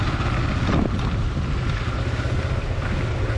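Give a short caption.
TVS Apache 160 single-cylinder motorcycle engine running steadily at an even speed on a rough dirt track.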